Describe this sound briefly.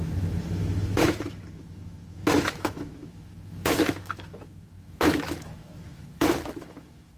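A space heater being smashed.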